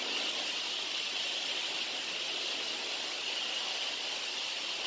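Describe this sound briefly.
High-pressure washer wand spraying water onto a semi-truck.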